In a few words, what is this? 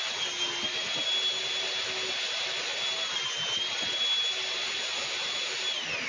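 miter saw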